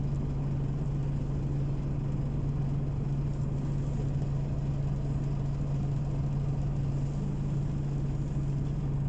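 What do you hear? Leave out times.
Scania OmniCity city bus engine running at a steady idle hum, heard from inside the bus.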